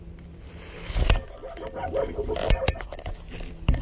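Several sharp knocks with rustling between them, the loudest about a second in and near the three-second mark: fishing rod, reel and clothing handled right against a body-mounted camera.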